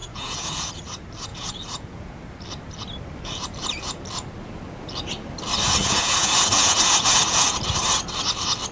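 Barn swallow nestlings begging for food at the nest: rapid, high-pitched chittering in short bursts, swelling into a dense, louder chorus about five and a half seconds in.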